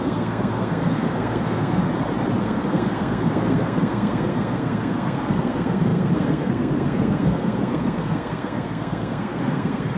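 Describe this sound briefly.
Steady low rushing noise of wind and water on open sea water, with no distinct events.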